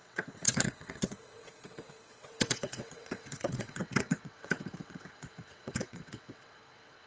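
Typing on a computer keyboard: irregular runs of keystroke clicks, with a lull about two seconds in and quiet near the end.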